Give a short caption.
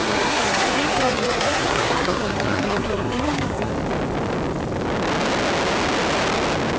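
Loud steady rush of wind over the onboard camera's microphone on a flying Wot 4 radio-controlled model plane, mixed with the plane's motor.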